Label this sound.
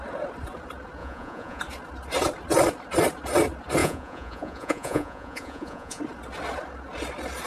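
noodle slurping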